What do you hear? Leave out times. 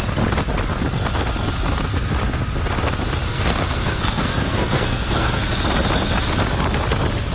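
Wind buffeting the microphone on a motorcycle at highway speed, with the engine and road noise underneath, steady throughout.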